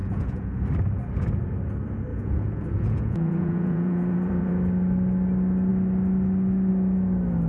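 A vehicle engine and road noise heard from inside the cab while driving. About three seconds in, the engine settles into a steady pitch, then falls in pitch near the end as it slows.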